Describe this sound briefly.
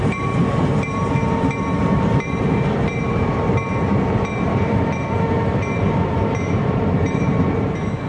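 A pair of CSX diesel switcher locomotives, an EMD MP15AC and a GP38-2, rolls past hauling auto-rack cars. The engines run loud and grow louder as they approach.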